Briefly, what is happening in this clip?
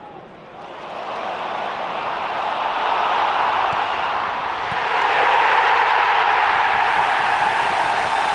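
Large football stadium crowd, quiet for a moment.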